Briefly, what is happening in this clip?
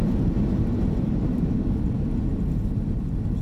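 Inside the cabin of a Hawaiian Airlines Airbus A330 on landing.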